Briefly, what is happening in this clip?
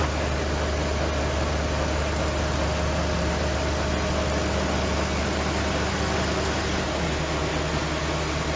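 AGRAR-bag grain-bag unloader running steadily, its auger drawing grain out of the silo bag and carrying it up the elevator into a trailer.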